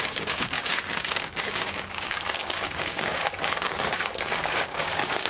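Plastic packaging bags crinkling continuously as they are handled by hand.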